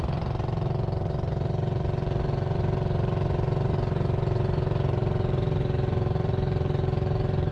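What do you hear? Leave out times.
Small boat engine running steadily at a constant speed.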